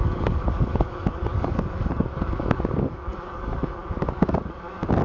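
Inside a moving vehicle: a low rumble of engine and road with a steady whine, broken by frequent irregular rattles and knocks.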